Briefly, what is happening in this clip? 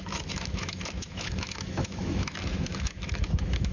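Dense scratching and clicking of stag beetles' claws and jaws on bark, close to the microphone, over a steady low rumble.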